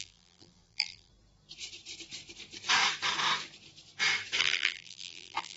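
Flat paintbrush scrubbing thick acrylic paint across a textured collage of paper and string, in short scratchy strokes about one a second.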